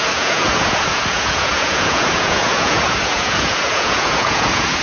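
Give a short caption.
Steady rush of churning river water around a boat, with no pitched engine tone.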